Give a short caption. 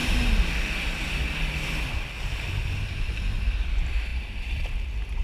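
Yamaha jet ski engine changing pitch with the throttle.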